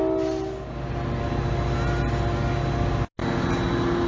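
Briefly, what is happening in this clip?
Trinity Railway Express commuter train's diesel locomotive running at a station, a steady low engine drone.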